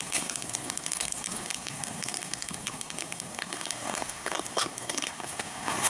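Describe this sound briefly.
Wood fire crackling.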